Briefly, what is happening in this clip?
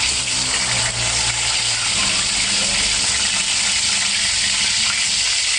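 Tofu frying in hot oil in a steel wok. A loud, steady sizzle starts suddenly just after the opening, as the tofu goes into the oil.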